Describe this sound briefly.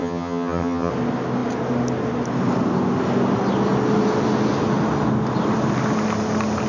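Steady road traffic: cars and trucks passing on a multi-lane road, a continuous rushing hum with a few held low tones running through it.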